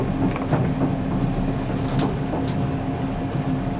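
Chinese diesel air heater running at idle, its fan turning slowly with a steady hum after the thermostat has cut it back from full power. A few faint clicks sound through it.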